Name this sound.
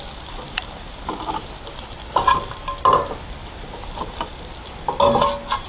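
frying pan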